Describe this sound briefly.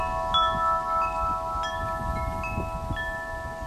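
Wind chimes ringing: irregular struck notes that ring on and overlap one another.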